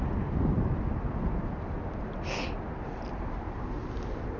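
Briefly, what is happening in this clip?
Steady low outdoor rumble.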